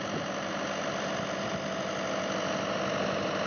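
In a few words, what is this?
tractor engine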